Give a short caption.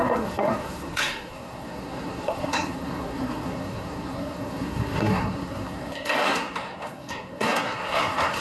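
Liquid poured into a stainless-steel cocktail shaker.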